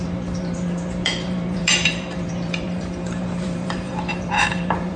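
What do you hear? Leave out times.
Person chewing a mouthful of food, with a few small sharp clicks and a steady low hum in the room.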